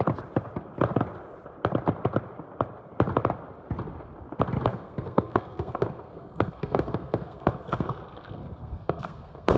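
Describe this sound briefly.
Fireworks going off all around without pause.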